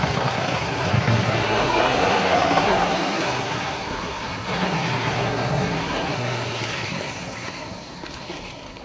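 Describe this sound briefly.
Mercedes-Benz GLK 250 BlueTEC's four-cylinder diesel engine working the SUV slowly over rough dirt off-road, its revs rising and falling several times.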